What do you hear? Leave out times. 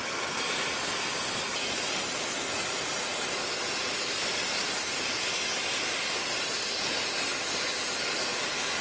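Oxy-fuel torch with a brazing tip, its flame hissing steadily while it heats the steam pipe joint for brazing.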